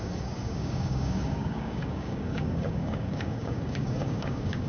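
Kitchen knife chopping sliced red onion on a wooden board: quick, sharp taps at about three to four a second, starting about two seconds in. Steady low rumble of road traffic underneath.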